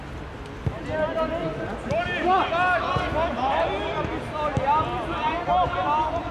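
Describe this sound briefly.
Football players shouting and calling to each other on the pitch.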